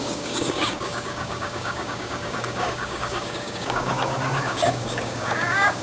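Dog panting quickly and evenly in labour while giving birth, with a short high-pitched cry near the end.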